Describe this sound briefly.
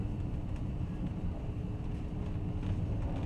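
Interior running sound of a Kintetsu Ise-Shima Liner limited express train.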